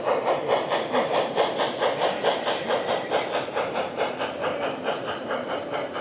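Sound module of a model steam locomotive playing a steady chuffing rhythm, about five chuffs a second, as the locomotive runs.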